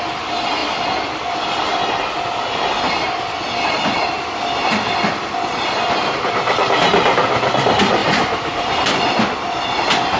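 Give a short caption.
Long container freight train of Koki flatcars passing close by, its wheels clacking rhythmically over rail joints, with a steady ringing tone running alongside.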